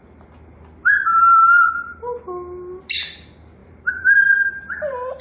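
African grey parrot whistling and calling: a few clear held whistles that fall slightly in pitch, with shorter lower-pitched calls between them and a brief harsh rasp about three seconds in.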